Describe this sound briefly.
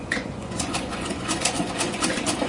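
Old domestic sewing machine turned by its hand wheel, stitching: a few single clicks.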